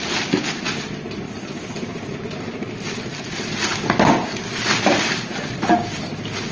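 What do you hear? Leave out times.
Thin plastic shopping bag rustling and crinkling as a plastic lunch box and food containers are packed into it, with a few short knocks of the containers.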